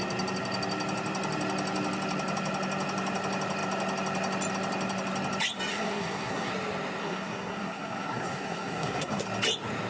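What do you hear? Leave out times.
Metal lathe running with a steady machine hum, its chuck spinning a steel sleeve.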